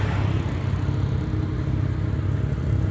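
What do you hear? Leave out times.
A group of motorcycle engines running and moving off at low speed, with cars passing.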